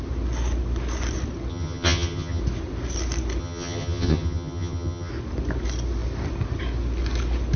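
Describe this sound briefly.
Dog collar tags jingling in short, scattered clinks as a puppy nudges and paws at an old dog, over a low steady hum.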